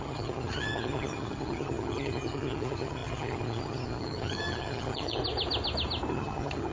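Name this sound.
birds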